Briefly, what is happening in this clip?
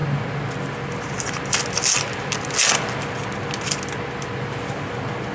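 A foil booster-pack wrapper is cut with scissors and torn open, with crinkling of the foil.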